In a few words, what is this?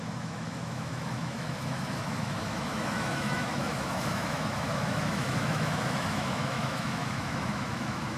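traffic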